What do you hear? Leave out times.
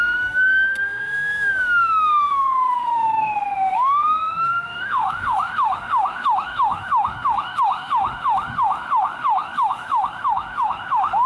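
A siren wailing, its pitch rising and falling slowly over a steady low rumble.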